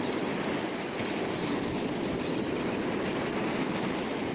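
Steady rushing noise of surf breaking and washing up the beach.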